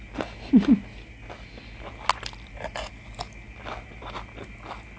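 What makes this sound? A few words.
eating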